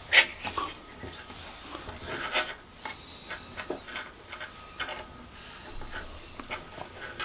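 Nylon paracord being handled and drawn through a knot on a wooden tabletop: soft rubbing and rustling of the cord with scattered light taps and clicks, the sharpest just under half a second in.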